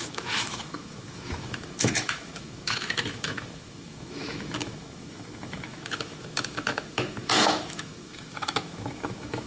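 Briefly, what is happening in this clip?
Small clicks, taps and scrapes of a 3D-printed plastic case being handled as its battery cover is fitted and pressed into place, with two sharper, louder clicks late on.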